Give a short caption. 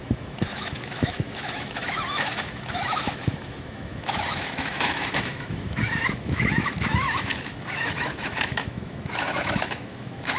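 Small electric RC off-road truck's motor and gearbox whining, the pitch rising and falling with the throttle as it drives and climbs, with occasional low thumps in the later part.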